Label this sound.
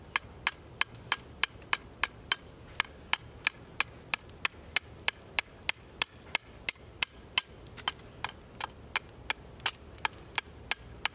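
chopping knife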